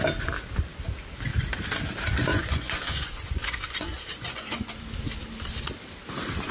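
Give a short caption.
Camping cook kit being unpacked by hand: metal clinks and knocks as a gas canister and a small canister stove come out of a titanium pot, with a cloth bandana rustling.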